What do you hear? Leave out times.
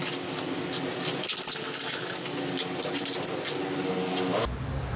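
Metal clinking and tapping as tools and drum-brake parts are handled on a workshop floor.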